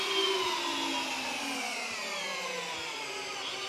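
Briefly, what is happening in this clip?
Flex FX1271T 24V brushless hammer drill starting in first gear, turbo off, driving a long lag screw into stacked pine boards. Its motor whine sinks steadily in pitch as the screw goes deeper and the load builds.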